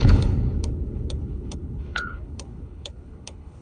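Wall clock ticking steadily, about two ticks a second. A low rumble fades away under it over the first second or two, with one stronger knock about a quarter-second in.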